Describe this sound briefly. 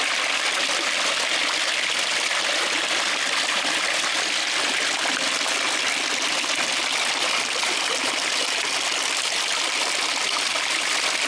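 Fountain water jetting and splashing steadily into a shallow metal basin: many small sprays and spouts pouring from sculpted metal paint tubes, a continuous splashing without breaks.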